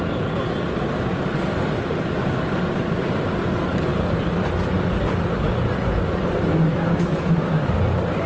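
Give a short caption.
Large iron pan of Shanghai pan-fried buns (sheng jian bao) sizzling and steaming steadily as water boils off in the hot oil.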